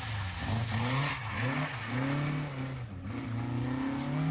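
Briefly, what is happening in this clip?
Rally cars at full throttle, engines revving hard and falling back again and again with gear changes and lifts, in three separate passes.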